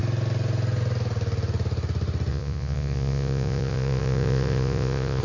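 Honda Big Red ATC250ES three-wheeler's single-cylinder four-stroke engine running at low throttle with a steady rapid putter as the trike is manoeuvred slowly. It swells a little about four seconds in.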